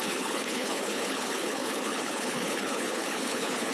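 Steady, even hiss of background room and recording noise, with no distinct events.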